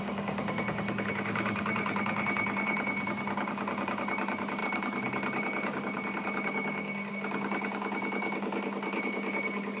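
Metal lathe turning a large steel disc, the cutting tool chattering against the spinning face in a rapid, even rattle over the machine's steady hum and a high whine. The rattle briefly eases about seven seconds in.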